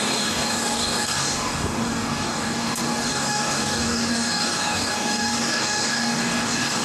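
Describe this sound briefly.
Double-decker bus engine running steadily as the bus pulls away from the stop, with faint whines that slide up and down in pitch.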